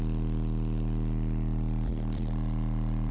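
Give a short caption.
Car audio subwoofers, Kong Audio woofers driven by a DC Audio 10k amplifier, playing a steady 40 Hz bass test tone very loudly.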